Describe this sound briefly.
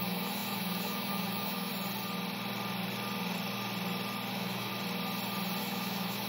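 Belt grinder running steadily, its motor humming, while a steel knife blade is ground against the moving belt on the contact wheel.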